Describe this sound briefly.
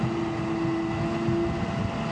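Diesel engine of a wheel loader running as it drives slowly past, a steady engine drone with a few held tones.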